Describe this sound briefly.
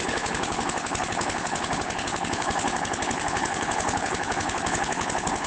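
8 hp single-cylinder diesel water-pump engine running steadily under load, driving the pump, with water splashing from the outlet pipe.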